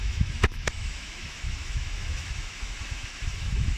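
Wind buffeting the microphone of a handheld camera while walking, an uneven low rumble over a steady rustling hiss, with two sharp clicks close together just under a second in.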